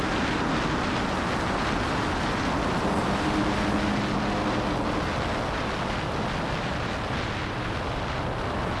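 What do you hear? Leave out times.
Steady rushing wind and road noise on a vehicle-mounted camera as the car drives along a paved road.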